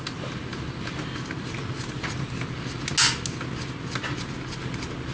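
Small screwdriver turning screws into a laptop's plastic case: faint scraping and light ticks, with one sharp click about three seconds in.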